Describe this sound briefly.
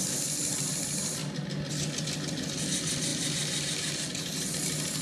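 Homemade magnet-coupled crank engine prototype, driven by a small electric motor, running steadily with a low mechanical hum from its spinning steel flywheel stack. Bursts of high hissing noise come and go over the hum.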